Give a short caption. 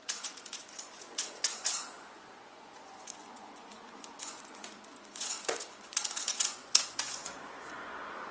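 Amazon parrot working a hanging metal chain with its beak.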